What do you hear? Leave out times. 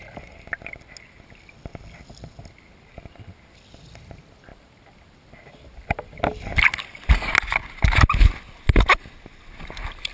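Shallow sea water splashing and sloshing around a camera dipped in and out of the water.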